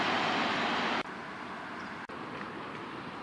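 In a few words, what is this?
train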